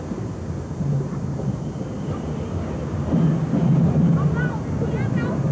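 Low rumbling outdoor noise of wind on the microphone and street-crowd noise, louder from about halfway, with a voice briefly calling out near the end.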